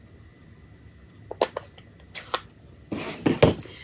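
Light clicks and knocks of stamping supplies being handled on a tabletop, a plastic ink pad case among them. There are a few scattered taps after the first second and a closer run of them near the end.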